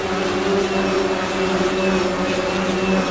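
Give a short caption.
Electric motors and propellers of a home-built rotating-wing VTOL craft hovering, a steady buzzing drone that holds one pitch.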